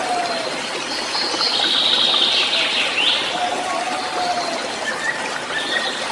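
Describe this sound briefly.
Several small birds chirping and trilling over a steady background hiss.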